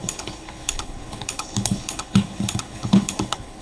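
Rapid, uneven clicking of an electromechanical relay switching a motor-generator test rig in short pulses, about five or six sharp clicks a second, the loudest about three seconds in.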